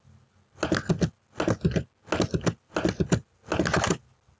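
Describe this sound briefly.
Computer mouse and keyboard clicking: a few separate clicks.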